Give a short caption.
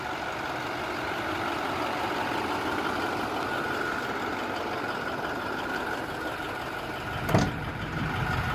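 International TerraStar box truck's MaxxForce 7 V8 diesel idling steadily.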